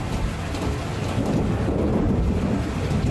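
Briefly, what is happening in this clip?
Heavy rain pouring steadily, with rolling thunder rumbling low underneath.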